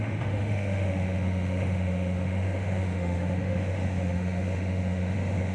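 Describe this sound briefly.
Heavy diesel engine running steadily nearby, a deep even hum that swells and eases slightly, with a few faint clicks.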